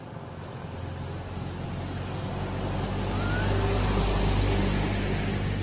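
A motor vehicle passing, its engine hum and road noise swelling to a peak about three and a half seconds in and then fading.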